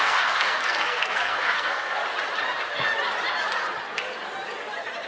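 Studio audience laughing, loud at first and gradually dying down.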